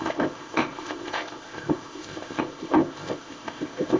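Threading die in a hand-turned die stock cutting threads onto an aluminum mandrel: a string of irregular metallic clicks and creaks as the die bites and the handle is worked round, roughly two a second.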